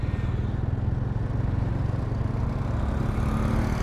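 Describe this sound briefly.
Steady low rumble of motor vehicles on a street, heard from a moving vehicle.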